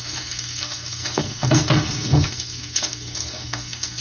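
Thin slices of pepperoni and salami sizzling and crackling in a hot frying pan, fried until crisp. A few louder knocks of the pan being moved on the glass stovetop come between about one and a half and two and a half seconds in.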